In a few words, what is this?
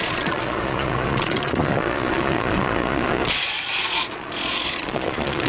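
fishing reel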